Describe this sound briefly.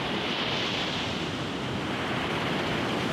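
Surf breaking on a beach break, with wind noise on the microphone.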